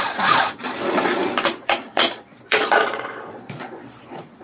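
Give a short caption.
Cotton cloth rustling as it is handled and slid across a sewing machine table.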